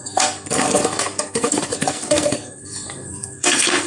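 Whole strawberries dropped by hand into a plastic blender jar: a series of irregular soft knocks and thuds against the plastic, with a louder clatter near the end.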